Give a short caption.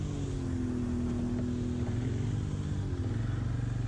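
Can-Am ATV's V-twin engine running steadily.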